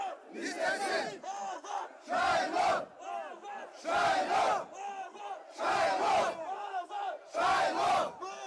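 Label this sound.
crowd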